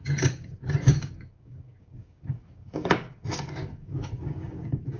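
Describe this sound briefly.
Irregular metallic clinks, clacks and knocks as the cast-metal parts of a mini pressure popcorn cannon are handled: the lid clamped shut and the pot set into its stand.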